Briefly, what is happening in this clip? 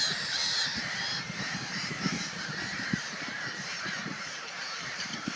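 A busy chorus of waterbird calls, with honking and harsh cawing calls.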